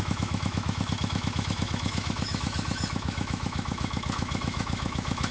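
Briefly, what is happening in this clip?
Single-cylinder diesel engine of a công nông farm vehicle running steadily with an even, rapid chugging beat.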